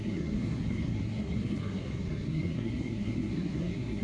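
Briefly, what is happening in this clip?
Boeing 777-300ER cabin noise heard beside its GE90 engine while taxiing after landing: a steady, dense low rumble with a thin steady high tone over it.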